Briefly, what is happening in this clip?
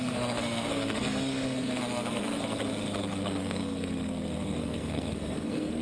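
Racing motorcycle engine at speed on the track, close to the engine.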